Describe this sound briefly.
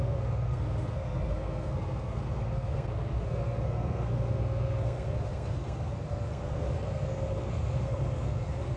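Inside a moving city shuttle bus: steady low engine and road rumble.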